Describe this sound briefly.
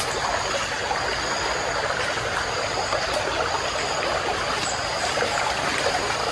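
Wood campfire crackling.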